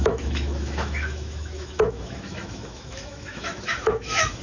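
Meat cleaver chopping raw chicken on a thick wooden chopping block: three sharp chops, about two seconds apart.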